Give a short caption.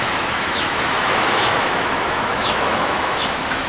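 Sea waves washing ashore.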